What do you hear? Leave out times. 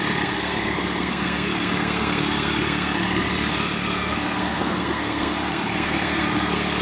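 Steady drone of a distant engine.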